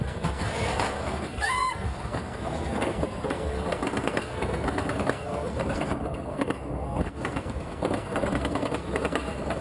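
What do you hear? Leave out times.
Onboard sound of the Corkscrew steel roller coaster train riding its track: a steady dense rumble and rattle with wind on the microphone.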